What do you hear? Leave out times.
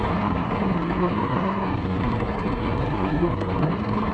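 Sprintcar's methanol-fuelled V8 at race pace, heard loud from on board the car, its revs rising and falling in a continuous wavering pitch as it is driven through the turns of a dirt oval.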